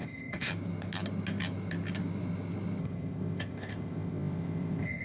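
A spatula scraping and tapping cake batter out of a mixing bowl into a metal cake tin: a run of light clicks and knocks, mostly in the first half and twice more near the end. Under it a steady low hum, the convection microwave oven running as it preheats.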